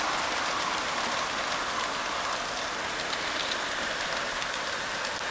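G scale model freight train rolling along garden railway track: a steady rolling rush of many wheels on the rails with a few light clicks, growing a little fainter as the train moves away.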